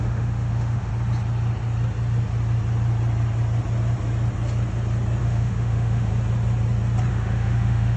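Hummer H3 engine idling steadily with an even, low hum.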